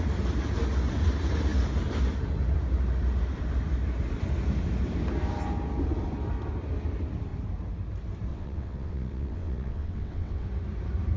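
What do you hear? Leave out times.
Freight train of loaded hopper cars and tank cars rolling past: a steady heavy rumble of steel wheels on rail with clattering.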